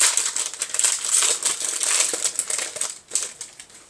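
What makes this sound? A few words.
foil wrapper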